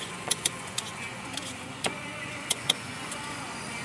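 A metal spoon clinking against a steel tumbler as puffed rice is stirred and tossed inside it: about six sharp metallic clinks, in two loose clusters, over a steady hum of street noise.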